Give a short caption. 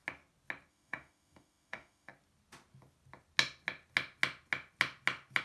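Kitchen knife cutting a crumbly Lush bubble bar on a wooden cutting board.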